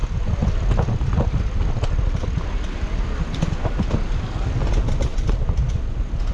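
Bicycle rattling over cobblestones, a steady low rumble full of irregular clicks and knocks, with wind buffeting the microphone while riding.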